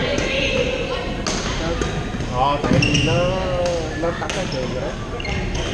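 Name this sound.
badminton racket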